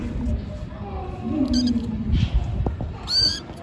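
A young kitten mewing: three short, high-pitched mews, one at the start, one about one and a half seconds in and one about three seconds in.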